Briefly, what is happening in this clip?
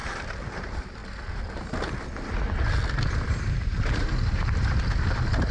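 Mountain bike riding down a rough dirt trail: wind buffeting the microphone with a heavy rumble, tyres rolling over dirt and roots, and the bike rattling and knocking over bumps.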